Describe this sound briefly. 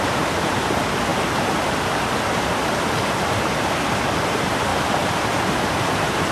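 Small mountain stream running over rocks, a steady rush of water.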